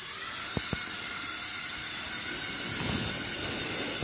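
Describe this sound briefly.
Electric motors and plastic gearing of a motorised Lego Technic 42009 mobile crane running with a steady whirring hiss.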